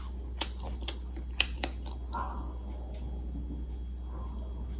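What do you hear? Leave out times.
A person chewing a mouthful of rice eaten by hand, with sharp wet mouth clicks and smacks scattered through, over a steady low hum.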